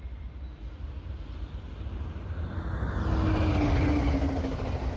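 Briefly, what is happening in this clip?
Passenger train passing close by at speed.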